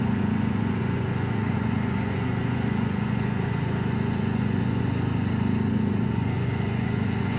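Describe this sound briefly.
Engine of a hired garden wood chipper/shredder running steadily and loudly.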